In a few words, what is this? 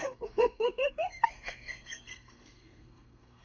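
laughter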